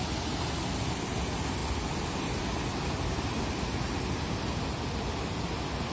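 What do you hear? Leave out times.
Overflow water from a lake pouring through the openings of a concrete weir and churning in the pool below: a steady, loud rushing.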